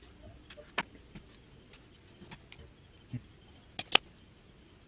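A few short, sharp clicks: scissors snipping thin hookup wire, then the wire and small plastic parts being handled on a tabletop. The loudest click comes about four seconds in.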